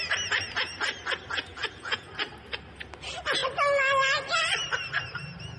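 A person laughing in a fast run of giggles for about three seconds, then a higher, drawn-out squeal of about a second.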